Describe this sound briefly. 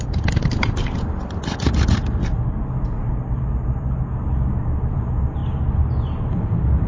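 A wooden spoon scraping and scooping ice cream in a ceramic bowl.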